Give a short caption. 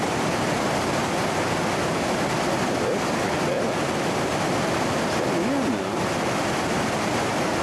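Whitewater rapid, a river pouring over and between boulders, rushing loudly and steadily.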